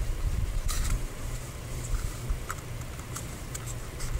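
Kydex holster shell being handled by hand: a few scattered light plastic clicks and taps over low handling rumble.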